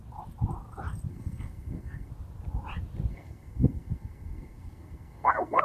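Small dog on a leash giving faint whines, then two short, louder cries close together near the end, excited by a cat in front of it.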